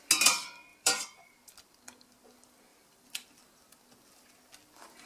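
Metal slotted spoon clinking against a stainless steel cooking pot while boiled jackfruit pieces are scooped out: two ringing clinks about half a second in, then a few faint clicks.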